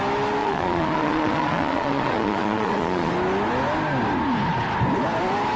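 Lamborghini sports car engine revving up and down while its tyres squeal in a steady screech, as the car spins donuts.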